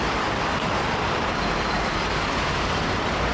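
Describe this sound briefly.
Steady city traffic noise.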